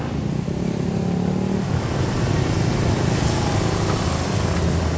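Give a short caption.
Motorcycle engines running and revving on and off as riders weave slowly through a cone course.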